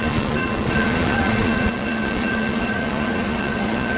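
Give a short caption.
Heavy engine machinery running steadily: a low hum with several constant whining tones over a rushing hiss.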